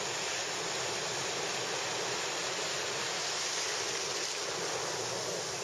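Shallow ocean surf washing and breaking in a steady rush.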